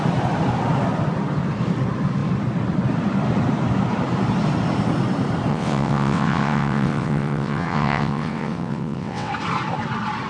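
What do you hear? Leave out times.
Steady road and engine noise inside a moving car's cabin, a low even rumble.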